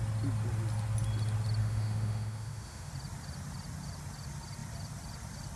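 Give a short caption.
Outdoor field ambience.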